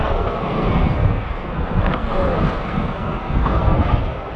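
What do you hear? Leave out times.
Wind buffeting the microphone over small waves slapping and lapping close by in shallow surf, a steady noisy rumble with a few faint ticks.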